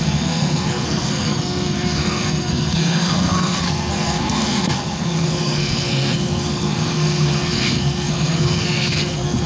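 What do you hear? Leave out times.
Foredom flex-shaft rotary tool with a Saburrtooth carbide burr grinding cottonwood to round out a carved fish body. Its whine rises and falls in pitch as the burr bites and is eased off. A dust-suction vacuum runs with a steady hum underneath.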